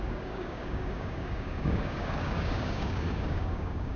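City street traffic: engines of passing cars and motor scooters over a steady low rumble, with a vehicle passing close about halfway through.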